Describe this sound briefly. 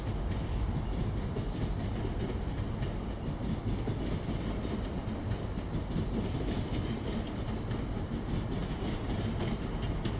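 A train passing along the tracks.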